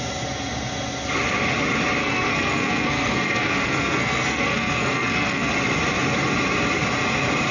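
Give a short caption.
Shopmaster Mill Turn running as a CNC lathe, turning 1-inch aluminum rod dry: the spindle runs with a steady high hiss from the cut.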